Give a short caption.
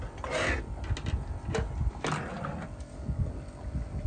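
A few short clicks and scrapes over a steady low rumble, as a perch is held and unhooked on a small boat on open water.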